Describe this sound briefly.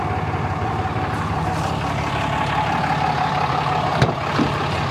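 Pickup truck engine idling steadily.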